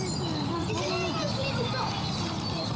Mile End, Colchester, Essex, UK - Highwoods Country Park
People on a walk, birds, trucks.